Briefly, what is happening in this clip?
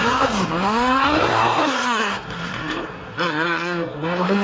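Piaggio Ape three-wheeler's small engine running hard at high revs up the hill-climb course, loud and continuous.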